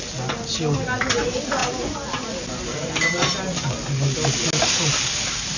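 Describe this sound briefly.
Kobe beef sizzling on a hot teppanyaki griddle, a steady hiss with scattered sharp clicks.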